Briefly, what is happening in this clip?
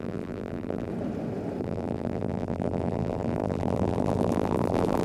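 Two Toyota Land Cruiser Prados driving up on a gravel road.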